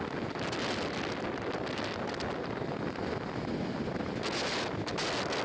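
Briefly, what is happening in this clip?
Loud, steady wind noise on the microphone over waves breaking on a sandy beach in a storm.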